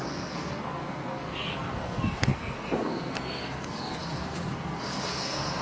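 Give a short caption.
Outdoor ambience.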